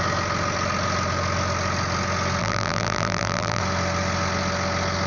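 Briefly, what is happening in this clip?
Heavy engine idling steadily, a continuous low hum with a steady high whine above it.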